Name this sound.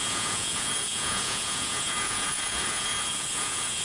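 jet engine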